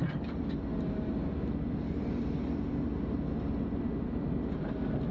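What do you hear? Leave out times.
Ponsse Buffalo forest machine's diesel engine running steadily under work, with a faint whine that comes and goes and a few sharp knocks scattered through, about five of them.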